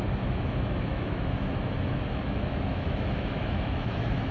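Steady low rumble of the 9,572 TEU container ship CSCL Zeebrugge under way as it passes close by, mixed with wind on the microphone.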